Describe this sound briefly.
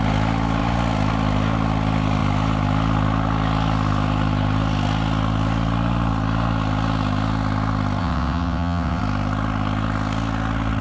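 Modified New Holland 3630 diesel tractor engine.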